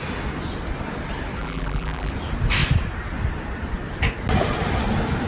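Small handling sounds of a carburettor being fitted back onto a two-stroke outboard motor: two short sharp clicks, about two and a half seconds in and a second and a half later, and a soft knock, over a faint steady background.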